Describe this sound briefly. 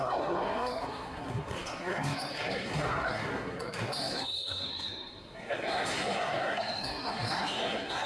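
Indoor basketball game: spectators' voices and shouts mixed with basketballs bouncing on a hardwood court, echoing around a gymnasium.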